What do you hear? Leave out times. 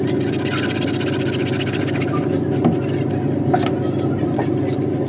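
A steady low mechanical hum runs throughout. Light clicks and taps of plastic pipe and fittings being handled sit on top of it.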